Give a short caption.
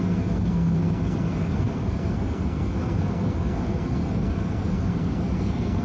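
Steady low rumble inside the passenger car of a Z 50000 (Francilien) electric multiple unit.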